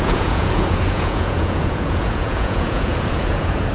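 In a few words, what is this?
ocean waves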